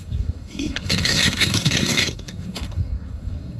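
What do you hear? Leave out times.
Gloved hands working potting soil in around succulents in a glazed ceramic pot: soil rustling and scraping, with a few light clicks and taps.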